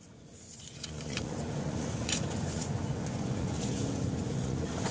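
Steady low engine rumble that swells in over the first couple of seconds and then holds level.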